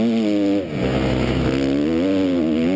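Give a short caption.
KTM MX2 motocross bike's engine at race pace, heard from the rider's helmet, revving hard and dropping back over and over as the throttle is opened and shut through the track's corners and jumps.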